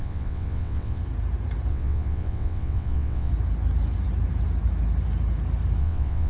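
Low rumble of an approaching CSX freight train's diesel locomotives, building slowly as the train nears the crossing.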